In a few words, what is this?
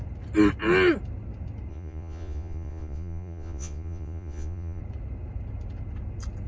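human hum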